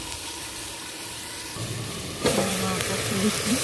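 Chicken and potatoes frying in oil in a kadai, the sizzle muffled under a steel lid. About two and a half seconds in there is a knock as the lid comes off, and the sizzling comes through louder.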